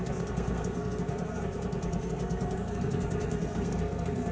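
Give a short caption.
Boat outboard motor running steadily at constant speed.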